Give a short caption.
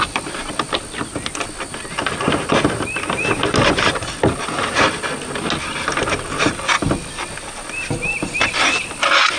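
Handling noise of a plastic RV tail light assembly worked against the wall while its wires are fed through into the body: scattered clicks, knocks and rubbing. Short high chirps recur in the background.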